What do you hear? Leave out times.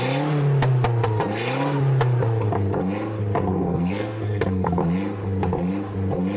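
Off-road 4x4's engine being revved over and over.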